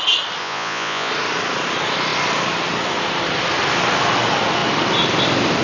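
Steady street traffic noise from passing motorbikes, with two short high beeps right at the start and another about four and a half seconds in.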